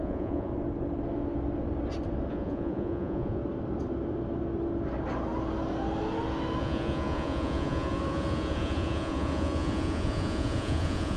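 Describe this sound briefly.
Excavator's diesel engine and hydraulics running steadily, driving a flail mower attachment.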